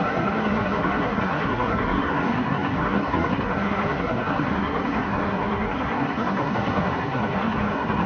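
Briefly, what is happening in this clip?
Steady mechanical running noise, low and even.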